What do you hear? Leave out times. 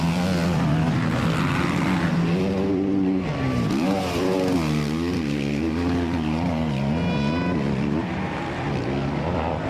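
Small engines or motors running continuously, their pitch wavering up and down.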